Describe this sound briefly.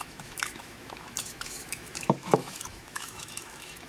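Close-miked open-mouth chewing of fried rice.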